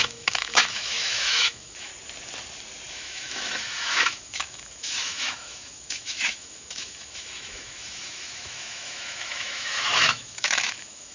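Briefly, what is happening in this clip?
Steel trowel scraping and knocking against concrete blocks as wet mortar is spread and smoothed, in scattered sharp strokes.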